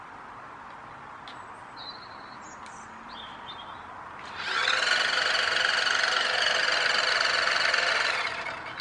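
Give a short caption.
Small electric motors of a radio-controlled amphibious toy boat whirring as its foam-ball wheels churn in shallow water, struggling to climb the slippery slope out of the water for lack of motor power.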